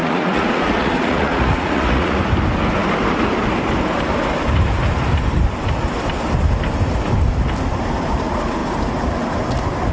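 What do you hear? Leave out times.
Miniature ride-on steam locomotive running past on the track.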